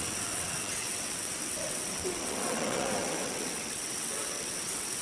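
Steady high-pitched drone of insects in the forest, with a louder, indistinct low murmur about two to three seconds in.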